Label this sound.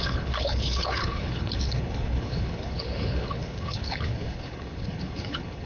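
fish stringer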